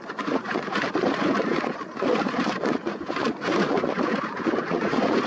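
Wind buffeting the microphone outdoors: a rough, gusting rush with many short crackles, rising and falling in strength.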